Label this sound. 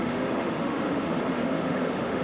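forge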